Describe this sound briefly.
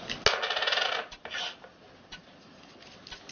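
Small metal nuts and fittings being unscrewed by hand from a gas burner's tube manifold and set down on a wooden bench: scattered light metallic clicks and taps.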